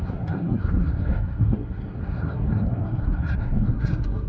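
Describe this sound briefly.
Geese honking over and over.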